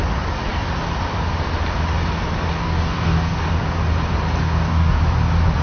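Steady low rumble with a low hum beneath it, growing slightly louder toward the end.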